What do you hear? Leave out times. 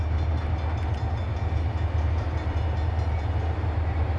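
Diesel freight locomotive approaching, its engine rumble growing steadily louder.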